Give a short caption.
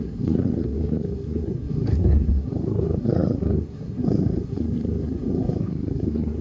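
Scottish Fold cat purring steadily, a low rhythmic rumble that carries on throughout.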